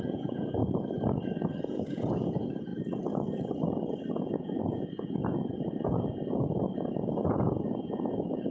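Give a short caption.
Steady road noise of a moving car heard from inside the cabin: tyre and engine noise at an even level, with a faint thin high tone running above it.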